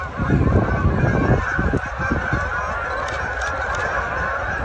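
A large flock of Canada geese honking all together as it takes flight: a dense, steady din of overlapping calls. A low rumble sits under it for about the first second and a half.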